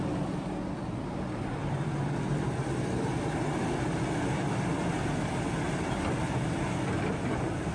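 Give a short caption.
Heavy diesel engine of a Liebherr 974 excavator running steadily under load while it loads a dump truck.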